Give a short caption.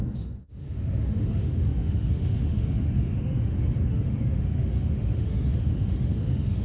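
Steady roar inside the cabin of an Airbus A350 in flight, from its Rolls-Royce Trent XWB jet engines and the airflow, heard at a window seat while climbing over the city at night.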